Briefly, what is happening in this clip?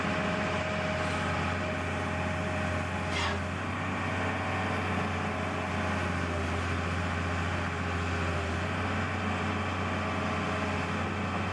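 Caterpillar 325BL hydraulic excavator's diesel engine running steadily as the machine tracks and swings. Its low drone shifts a few times as the load changes.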